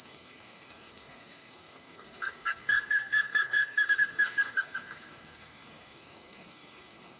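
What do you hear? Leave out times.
Steady high-pitched drone of insects in grassland.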